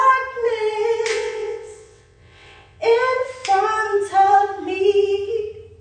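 A woman singing a cappella: two long, sustained sung phrases with a short pause of about a second between them.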